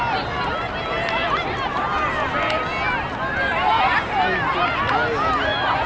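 Many overlapping high-pitched voices calling and shouting across an open playing field, players and onlookers at a girls' lacrosse game, with no single voice standing out. A steady low noise runs underneath.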